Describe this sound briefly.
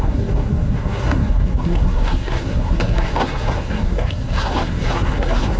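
Water splashing and trickling along the bow of a steel sailing yacht moving under sail with the engine off. Many small splashes and bubbling blips sit over a low steady rumble.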